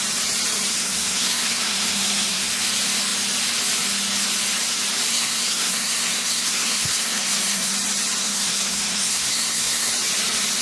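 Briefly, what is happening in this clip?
Wet abrasive blasting nozzle spraying a high-pressure water-and-sand jet onto a steel pipe.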